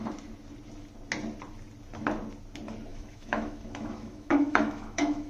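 A spoon stirring chunks of vegetable in a stainless steel Amway Queen pan: a run of irregular clicks and knocks of the spoon against the pan, the loudest coming near the end, over a faint steady hum.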